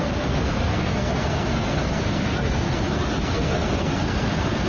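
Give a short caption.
Steady rush of water from the Niagara River rapids and the American Falls, loud and even.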